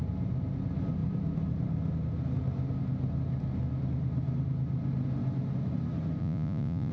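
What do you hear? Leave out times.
Diesel locomotive at the head of a slow, heavy freight train climbing toward the grade's summit, its engine working hard under load with a steady, low drone inside the tunnel.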